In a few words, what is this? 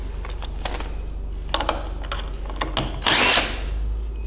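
power drill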